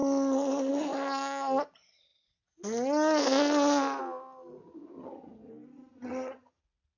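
A person's mouth imitation of a motorcycle engine, a buzzing lip trill: one held steady for about two seconds, then a second starting about two and a half seconds in that rises in pitch, slides down and fades away.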